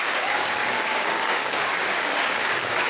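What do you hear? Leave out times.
Audience applauding: steady, dense clapping, with a few faint voices over it.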